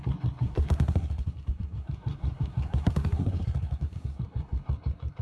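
Royal Enfield Bullet's single-cylinder four-stroke engine idling with its typical steady thump of exhaust beats, blipped to higher revs about half a second in and again around two and a half seconds in.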